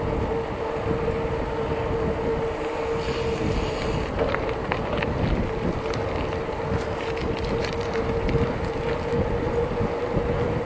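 Riding a mountain bike: wind on the microphone and tyre noise, with a steady hum throughout and light rattling clicks in the middle.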